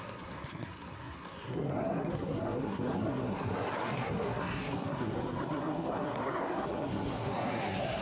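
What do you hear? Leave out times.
Road traffic going by on a highway.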